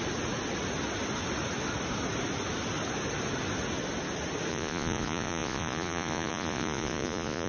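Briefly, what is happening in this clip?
Waterfall and stream water rushing steadily over rocks, an even continuous noise with no breaks.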